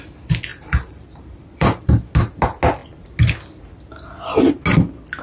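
Close-up wet chewing and lip smacks of someone eating mămăligă mixed with cheese and sour cream: a string of short, irregular smacks, thickest about two to three seconds in and again near the end.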